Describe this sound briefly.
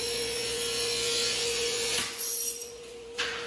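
Table saw running and ripping a thin strip of wood along the fence, with a steady motor hum under the cutting noise.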